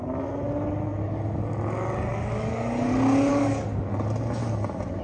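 ProCharger-supercharged S550 Ford Mustang accelerating hard: the engine note rises, drops back and rises again, is loudest about three seconds in, then fades as the car moves off.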